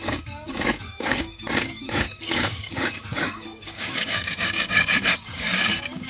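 Rhythmic rasping strokes, about three a second, with a longer drawn-out stroke about four and a half seconds in.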